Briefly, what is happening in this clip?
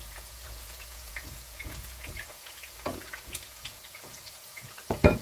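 Meat patties shallow-frying in oil in a pan: a steady sizzle with scattered small pops and crackles.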